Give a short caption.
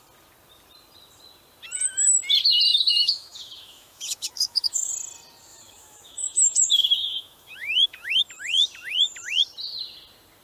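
Small birds chirping and trilling in high-pitched bursts.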